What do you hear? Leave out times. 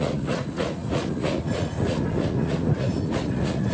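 Bagnall 0-6-0 saddle tank steam locomotive, built 1954, working a train of hopper wagons.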